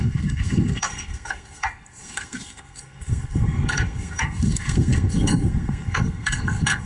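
Scattered metallic clicks and taps of an open-end wrench working the pipe fitting on a truck air compressor as it is tightened, coming thickest in the second half, over an uneven low rumble that fades for a stretch about a second in.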